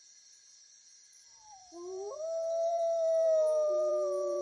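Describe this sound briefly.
Grey wolves howling in chorus.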